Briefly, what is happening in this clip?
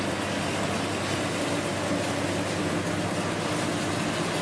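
Diesel engine of a long-reach demolition excavator running steadily under load, a low drone whose note steps up and down now and then, with faint crunching and clatter of concrete and rubble being broken.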